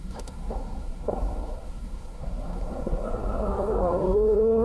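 Grackle call slowed to about a seventh of its speed in Audacity, dropping pitch and tempo together. After a couple of mouse clicks, a low, drawn-out tone with several overtones starts about a second in and slowly rises in pitch while getting louder.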